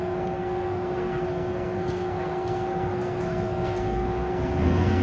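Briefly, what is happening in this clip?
Hong Kong MTR M-Train carriage heard from inside the cabin, standing with doors closed: a steady hum of two pitched tones over a low rumble.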